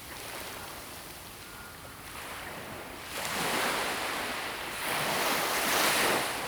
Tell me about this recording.
Sound of the waves, Zoom H2n MS+XY